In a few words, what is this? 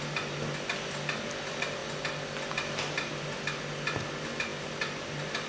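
ticking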